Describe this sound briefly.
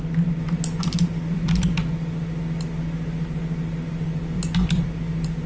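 Scattered clicks and taps of a computer keyboard and mouse, in small clusters, over a steady low hum.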